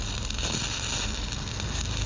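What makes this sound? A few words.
arc welder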